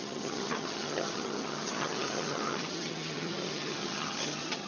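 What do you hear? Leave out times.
Noodles tossed and dropped by hand on a perforated stainless-steel warming tray as they are heated: irregular soft slaps and light taps on the metal over a steady hiss.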